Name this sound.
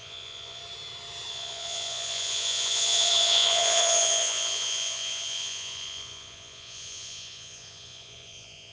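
ducted fan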